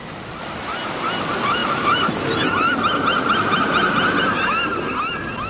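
Ocean surf washing in with a flock of gulls calling over it, many short, sharp cries overlapping.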